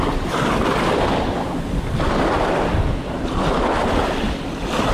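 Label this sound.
waves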